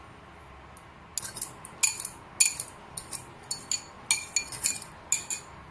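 Metal spoon clinking irregularly against a glass bowl while stirring a pork bouillon cube into hot water to dissolve it. The clinks begin about one and a half seconds in and come in a quick, uneven run of about fifteen.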